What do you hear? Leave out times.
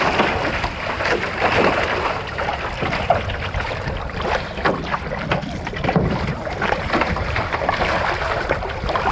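Water rushing and splashing along the hull of a one-person outrigger canoe being paddled at speed, with the splash of the single-blade paddle strokes.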